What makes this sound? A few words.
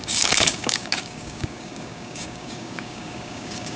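card pack wrapper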